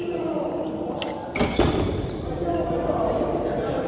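Indistinct background chatter echoing in a large sports hall, with a single sharp thump a little under two seconds in.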